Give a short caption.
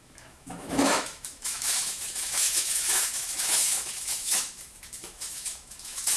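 Cardboard packaging and trading cards being handled: irregular taps, clicks and sliding scrapes as a card box is opened and the cards are pulled out and sorted.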